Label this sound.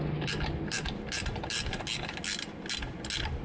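ratchet wrench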